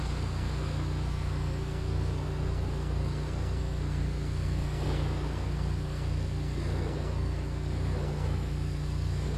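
Fire hose nozzle spraying a steady stream of water onto the hot, burned-out skid steer, a continuous hiss of spray, over an engine running steadily at a constant speed.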